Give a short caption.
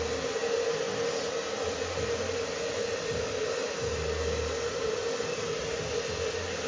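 Handheld hair dryer running steadily, blowing on a Japanese Spitz's thick coat to dry it after a wash.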